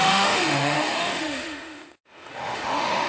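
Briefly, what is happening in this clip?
Two-stroke chainsaw with a 28-inch bar running at full throttle while bucking logs, its engine pitch dipping as the chain loads up in the cut and rising again as it frees.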